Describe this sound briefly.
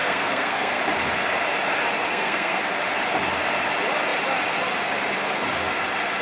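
Spindleless veneer peeling lathe running, its motors and knife peeling a log into a continuous sheet of veneer.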